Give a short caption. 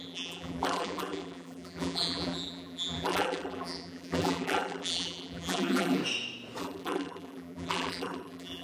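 A squash rally.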